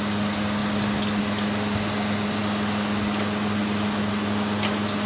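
A steady, even mechanical hum on a low tone, with no starts, stops or changes in pitch.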